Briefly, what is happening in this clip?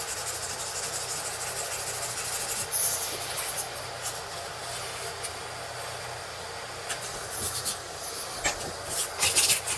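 Sandpaper rubbed by hand over a cured filler patch on a wet fiberglass bathtub, smoothing the repair flush with the gelcoat.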